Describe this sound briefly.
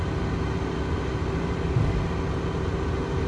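Dennis Trident 2 double-decker bus heard from inside the passenger saloon: its diesel engine and driveline run with a steady hum and a whine.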